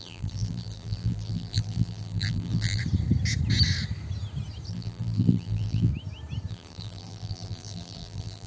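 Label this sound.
bird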